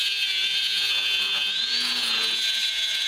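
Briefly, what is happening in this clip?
Dremel rotary tool with a small sanding drum grinding metal rivets flush on a catapult's handle scales.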